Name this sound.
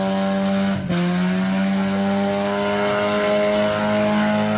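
race car engine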